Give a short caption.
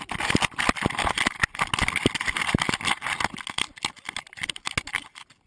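A GoPro camera in its waterproof housing, strapped to a running Doberman, knocking, rattling and scraping against the dog as it moves, a dense stream of rapid knocks with a few short quiet gaps.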